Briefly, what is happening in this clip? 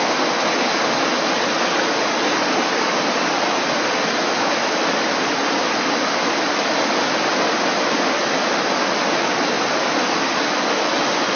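Kirowa Woda mountain stream flowing: a steady, even noise of running water that does not change in level.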